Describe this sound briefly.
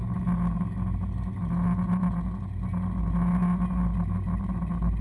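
Powerboat engines running at low speed, a steady deep drone.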